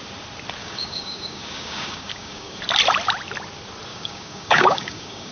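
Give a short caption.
Water splashing as a pike is released by hand into shallow water: three short splashes.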